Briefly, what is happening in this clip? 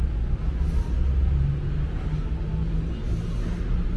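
Steady low rumble with a faint, wavering hum: the background noise of a large indoor hall.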